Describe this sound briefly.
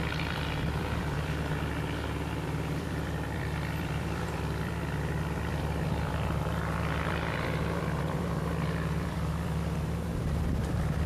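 A steady low engine drone.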